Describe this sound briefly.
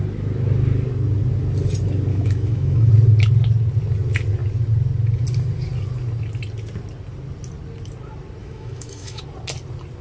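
Close-up chewing of spaghetti.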